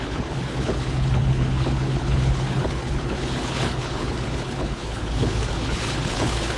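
Rain on the car and tyres on the wet road, heard from inside the cabin, over a low steady hum from the moving car.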